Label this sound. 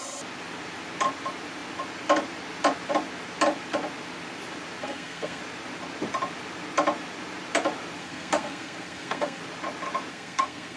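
milling machine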